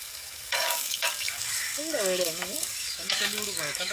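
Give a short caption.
Food sizzling and crackling in a hot pan while a utensil stirs and scrapes it, with a few sharp taps.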